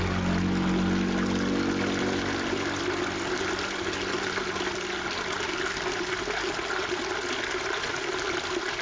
Farmland irrigation waterway, The sound of water, Bird calls, traffic sound
Sony PCM D50
New Taipei City, Linkou District, 106縣道22號, 4 July 2012